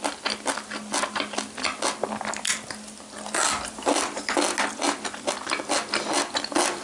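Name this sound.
chewing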